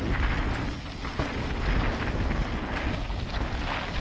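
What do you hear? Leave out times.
Wind buffeting a helmet-mounted camera's microphone while riding a mountain bike fast down a dirt and gravel trail, mixed with tyre noise and bike rattle. The noise is loud and rumbling, easing briefly a couple of times.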